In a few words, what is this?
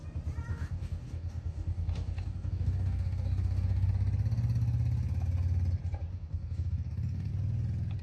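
engine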